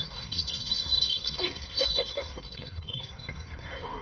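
Metal chimes tinkling, with many high ringing tones overlapping throughout, over a low rumble.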